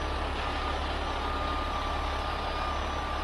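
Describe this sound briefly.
Heavy rotator tow truck's diesel engine running steadily to power the crane lift, with a truck warning beeper sounding a steady, repeating beep.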